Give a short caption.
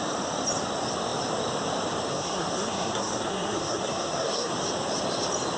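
Rushing water: a steady noise that slowly grows louder, with scattered short high chirps over it.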